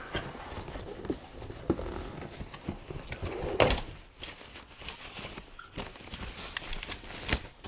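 Plastic packaging rustling and crinkling amid small clicks and taps of handling inside a cardboard box as a wrapped camera part is pulled out and unwrapped, with a sharper knock about three and a half seconds in.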